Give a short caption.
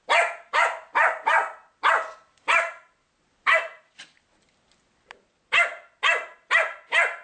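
West Highland White Terrier puppy play-barking at a toy.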